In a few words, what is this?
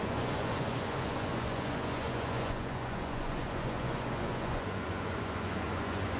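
electric fan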